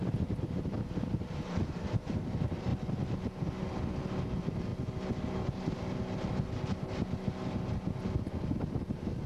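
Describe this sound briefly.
Motor of a ski boat towing a barefoot skier, running as a steady drone under wind and water rush.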